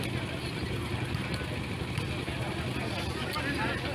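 Volleyball match natural sound: a steady crowd murmur over a low hum, with two sharp smacks of the ball being struck, about one and a half seconds in and again just after two seconds. A few faint shouts come near the end.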